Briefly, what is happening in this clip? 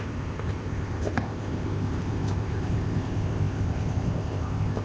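Steady low hum of the camper's two rooftop air conditioners running, with a few light clicks and knocks scattered through it.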